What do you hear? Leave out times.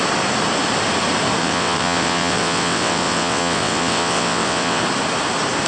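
Steady rushing wash of ocean surf breaking on the beach.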